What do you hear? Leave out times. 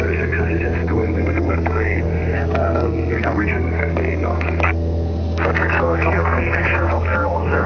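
Cabin drone of a Piper Warrior II's four-cylinder Lycoming engine and fixed-pitch propeller in cruise flight.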